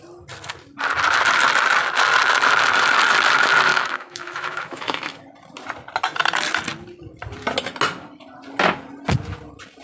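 A loud crinkling rustle lasting about three seconds, followed by scattered light taps and a few sharp clicks.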